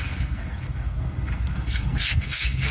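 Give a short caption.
A person doing a repeated lunge-and-swing exercise with a ball on grass.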